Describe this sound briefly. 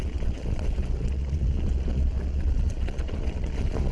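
Mountain bike descending a dirt and stone forest trail: a constant low rumble of wind on the microphone and tyres over the ground, with frequent sharp knocks and rattles over bumps.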